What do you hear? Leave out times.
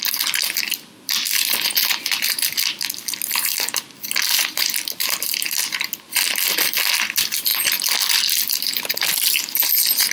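Wrapping paper crinkling and tearing as a small present is unwrapped by hand, in irregular rustles that stop briefly a few times.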